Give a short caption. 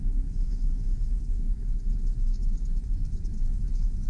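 2001 Chevrolet Silverado 2500 pickup driving on a test drive: a steady low rumble of engine and road noise.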